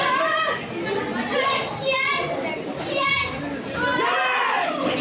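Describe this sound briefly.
Children's voices shouting and calling out without clear words.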